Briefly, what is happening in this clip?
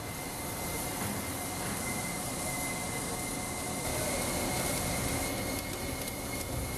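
Multi-block wire drawing and ribbing machine running: a steady mechanical rush from its drawing capstans, with a thin, high, steady whine over it.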